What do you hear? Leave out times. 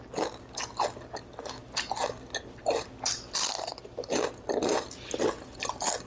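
A person chewing and biting crispy deep-fried pork: many short, sharp crunches and crackles.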